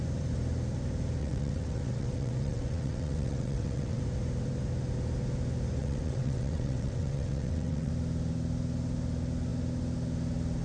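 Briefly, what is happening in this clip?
Light aircraft's piston engine and propeller droning steadily, heard from inside the cockpit.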